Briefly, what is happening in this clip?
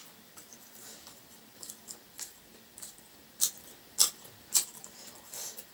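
Close-miked eating: a person chewing mouthfuls of rice and curry.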